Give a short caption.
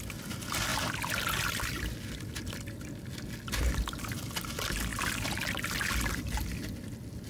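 Chunks of dry sand-cement (sanment) crumbled by hand into shallow water in a plastic tub: grit and small pieces trickling and falling into the water in irregular rushes, with many short sharp clicks of grains.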